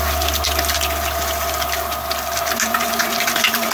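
Still-sticky pink glitter slime being kneaded by hand: faint wet clicks and squelches as it sticks to and pulls off the fingers, coming more often near the end.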